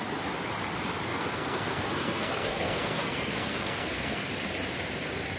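Mountain stream rushing over a small cascade through a narrow rock chute: a steady, loud, even rush of water.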